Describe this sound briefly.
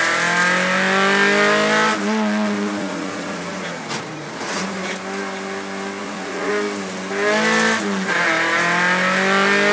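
Rally car engine heard from inside the cockpit, accelerating hard through the gears.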